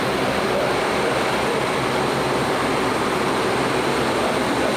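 Loud, steady engine drone with a low hum underneath, unchanging throughout.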